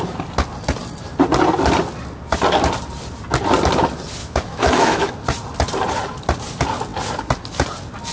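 Boxing gloves striking a chain-hung heavy punching bag: irregular runs of sharp thuds, several a second, with short noisy bursts between the runs.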